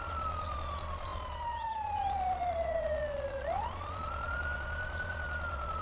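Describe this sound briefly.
Ambulance-style wail siren: the pitch rises quickly.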